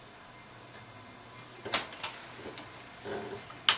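A few small, sharp clicks in a quiet small room, about a second apart, the sharpest just before the end, with a short low murmur between the last two.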